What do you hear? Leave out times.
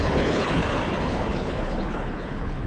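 City street traffic.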